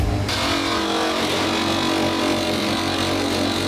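Cloth buffing wheel spinning at speed with a steel hammer head pressed against it, a loud, steady hiss-whir of metal being polished. The high hiss drops out for about half a second near the start, then carries on.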